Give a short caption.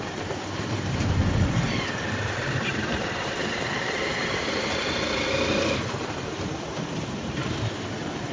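Small motorcycle-type engine running with road noise while riding along a street, its whine rising and falling several times, with a couple of sharp clicks.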